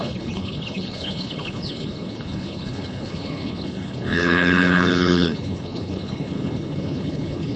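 A single moo from cattle, a little over a second long and steady in pitch, about four seconds in.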